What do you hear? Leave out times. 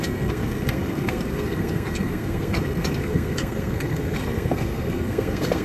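Steady low background rumble like a running machine, with scattered short metallic clicks and clinks of a wrench working the bumper mounting bolts.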